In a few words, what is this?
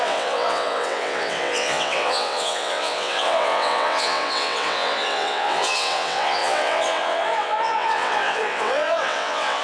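basketball game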